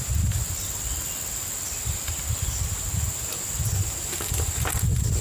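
Outdoor field ambience: a steady high insect trill over low, uneven rumbling noise. Near the end come a few sharp clicks, as metal parts of a mini tiller's tines are handled.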